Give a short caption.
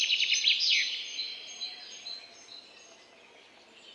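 Birds singing in bouts of high, rapid trills and chirps over a steady outdoor background hiss.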